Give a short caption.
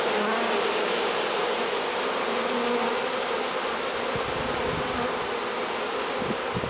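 Honeybees of a freshly installed package colony, about 10,000 bees, buzzing at the hive entrance: a steady, even hum.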